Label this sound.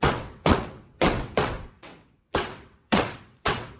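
gunshot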